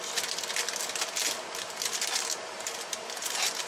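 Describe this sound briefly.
Paper and plastic piston-ring packaging rustling and crinkling as it is handled, with scattered light crackles.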